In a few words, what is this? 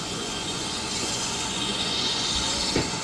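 steam locomotive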